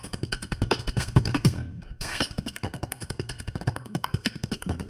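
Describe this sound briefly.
Solo beatboxing into a handheld microphone over a PA: a continuous rhythmic beat of deep bass sounds and sharp clicking snares and hi-hats, broken by a few brief pauses.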